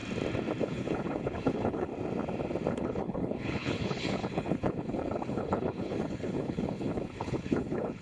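Jet airliner engines running steadily at low power, a continuous rough roar, as an Airbus A320-family jet taxis.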